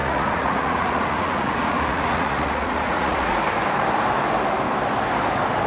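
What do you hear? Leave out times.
Ferrari FF's V12 engine idling steadily at its exhaust tips.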